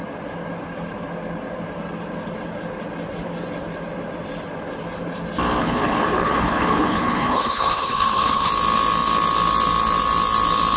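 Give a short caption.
Airbrush spraying.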